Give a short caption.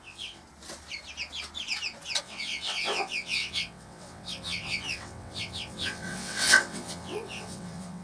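Four-week-old Cuckoo Marans chicks peeping, a rapid run of short high chirps, with the mother hen clucking.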